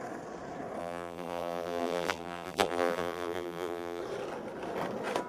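Skateboard wheels rolling steadily over rough asphalt, with a few sharp clacks of the board: two in the middle and another as the board comes loose near the end.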